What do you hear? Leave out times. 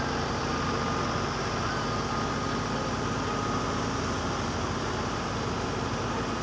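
Tractor-driven threshing machine running steadily: a constant loud drone of the tractor engine and the spinning thresher drum, with a thin high whine that drifts slightly up and down in pitch.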